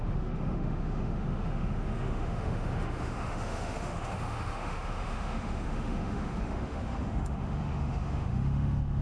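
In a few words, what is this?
traffic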